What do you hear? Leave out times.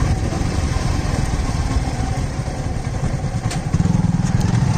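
Yamaha R15 V3's 155 cc single-cylinder four-stroke engine running steadily at low road speed in third gear, heard from the rider's seat.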